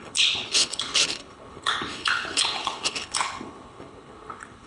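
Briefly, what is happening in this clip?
A run of sharp, wet lip smacks and tongue clicks, about eight, as a mouthful of fruit lambic beer is tasted.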